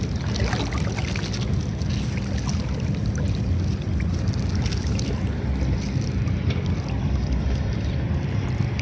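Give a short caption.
Wind buffeting the microphone, a steady low rumble.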